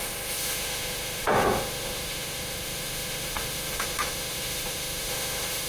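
Diced carrot, parsnip and onion sizzling steadily in a hot pan as they brown and caramelise, with a few light clicks a little past halfway.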